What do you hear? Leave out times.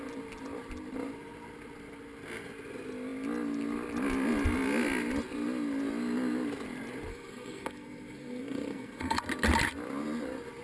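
Motorcycle engine revving hard and easing off, its pitch climbing again and again and dropping back as the rider accelerates and shifts.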